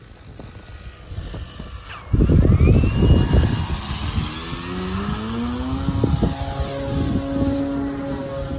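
Electric brushless motor and 16x7 propeller of an RC aerobatic plane. It passes close about two seconds in with a loud rush and a quick drop in pitch, then its whine climbs in pitch as the throttle comes up, holds, and cuts off near the end.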